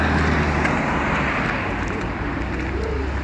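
Outdoor street noise from passing car traffic, a steady hiss and rumble. A short wavering call rises and falls about three seconds in.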